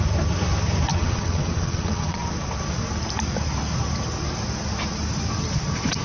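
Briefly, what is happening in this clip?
Insects droning with one steady high-pitched whine, joined by a few small sharp clicks.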